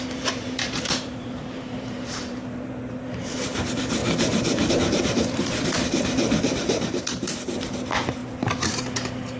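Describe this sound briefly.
Thin aluminium beer-can sheet handled on a wooden floor.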